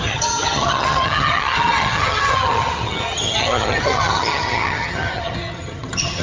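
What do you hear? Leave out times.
Basketball game heard from the stands of a gymnasium: players and spectators calling out, with the ball bouncing on the hardwood floor.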